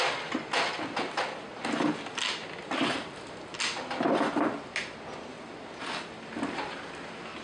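Irregular clattering and knocking of objects being handled, a dozen or so sharp knocks at uneven intervals.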